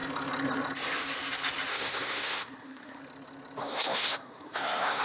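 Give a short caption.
Compressed-air blow gun fired in four bursts of hiss.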